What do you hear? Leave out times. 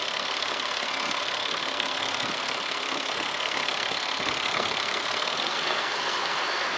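Caterpillar 3126B diesel engine idling steadily, heard close up in the open engine bay, a moment after being started.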